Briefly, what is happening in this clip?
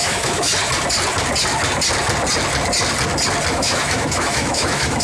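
1450 automatic folder gluer running at production speed, feeding cardboard lock-bottom box blanks along its belts: a steady mechanical clatter with a fast, regular clicking and a constant hum.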